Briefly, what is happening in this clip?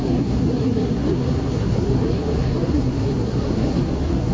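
Cabin noise of an Airbus A330-300 airliner landing: a steady low roar of airflow and engines, with a faint whine that drifts slowly in pitch.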